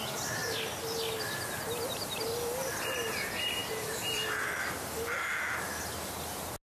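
Birds chirping, over a low cooing that repeats in short phrases. The sound cuts off abruptly about six and a half seconds in.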